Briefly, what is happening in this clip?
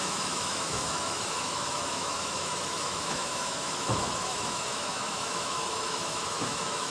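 Band sawmill running steadily, a continuous whirring hiss with a faint steady tone.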